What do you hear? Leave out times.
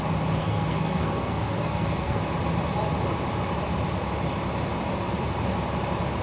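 Large truck engine idling with a steady low hum.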